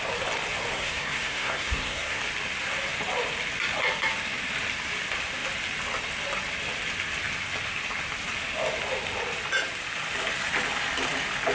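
Chopped onion and garlic sizzling in hot oil in a frying pan on a gas stove, a steady hiss throughout. A few short clicks cut through it, and near the end a spatula stirs the pan.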